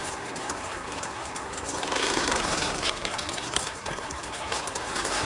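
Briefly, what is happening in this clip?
Miniature concrete mixer's drum turning on its small electric motor and gear, with wet concrete churning and sliding out of the drum.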